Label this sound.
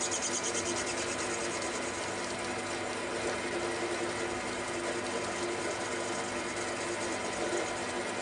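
lathe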